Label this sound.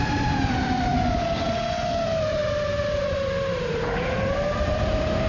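drone motors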